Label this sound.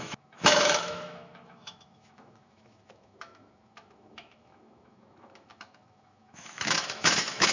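impact wrench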